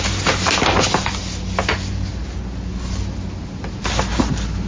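A paper instruction leaflet being unfolded by hand: light crinkles and rustles, most of them in the first two seconds, a few more near the end.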